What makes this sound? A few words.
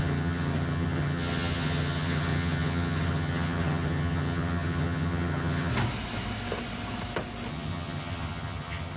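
environmental chamber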